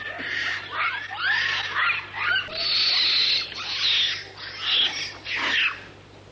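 Macaque monkeys calling: a rapid run of short high squeals and chirps that swoop up and down in pitch, with a harsher, longer scream about two and a half seconds in.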